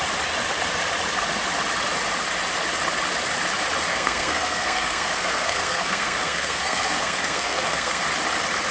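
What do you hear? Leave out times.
Shallow mountain stream running over mossy rocks and down a small two-step sliding cascade: a steady, even rush and splash of water.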